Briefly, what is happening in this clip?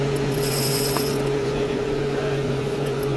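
Spinning reel working under load with a bass on the line.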